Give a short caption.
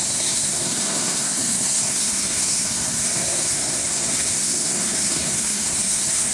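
Small petrol engine running steadily to drive camel-shearing clippers.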